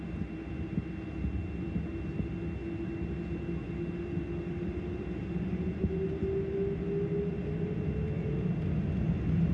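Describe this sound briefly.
Boeing 747's jet engines heard from inside the cabin over the wing: a steady low rumble with a whine rising in pitch.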